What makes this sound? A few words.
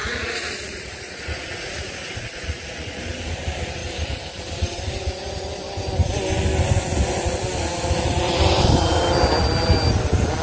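drone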